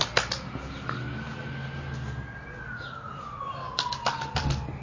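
Quick runs of hand claps made while a thrown ball is in the air: a few sharp claps right at the start, then another fast run of about five about four seconds in. Behind them, a faint siren wails slowly up and then down.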